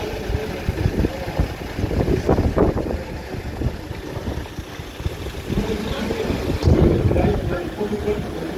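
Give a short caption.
Outdoor street ambience: wind rumbling on the microphone over a running vehicle engine, with scattered voices and a few short knocks.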